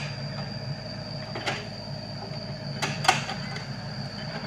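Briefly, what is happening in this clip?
Sany SY55C mini excavator running steadily under a working load as its bucket digs through root-laced soil.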